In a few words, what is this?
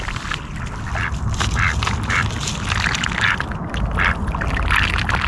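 duck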